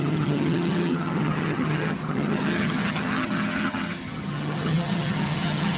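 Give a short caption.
Several 250 cc dirt-bike engines revving up and down as they race round a dirt track.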